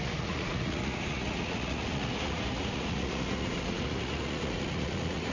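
Claas Lexion 595 combine harvesting corn, heard from inside the cab: engine and threshing machinery running at a steady, unbroken level.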